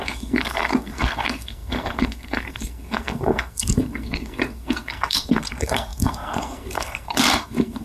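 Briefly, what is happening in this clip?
A person eating mint chocolate chip ice cream cake close to the microphone.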